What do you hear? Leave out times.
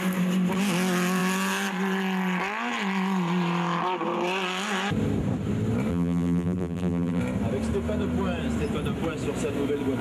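Rally car engine revving hard at a stage start.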